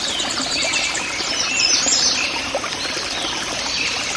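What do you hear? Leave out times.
A stream or brook running steadily, a continuous babbling trickle of water.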